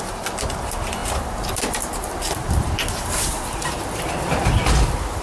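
Scattered light clicks and taps over a steady low rumble, with one heavier thump about four and a half seconds in.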